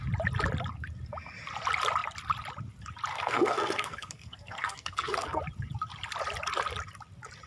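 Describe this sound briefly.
Shallow water sloshing and swishing in irregular strokes as someone wades through it, over a steady low rumble.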